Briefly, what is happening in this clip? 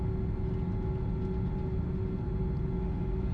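Cabin noise of an Airbus A330-200 taxiing after landing.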